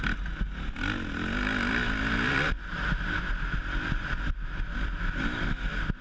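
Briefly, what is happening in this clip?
Motocross bike's engine revving up and down as the rider accelerates and shifts, with heavy wind buffeting on the microphone.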